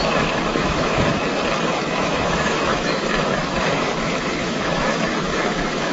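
Steady rushing of a river's running water.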